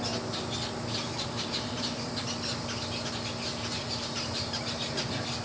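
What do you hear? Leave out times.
Wading birds in a nesting rookery calling all the time, many short overlapping squawks and chatter, over a steady low hum.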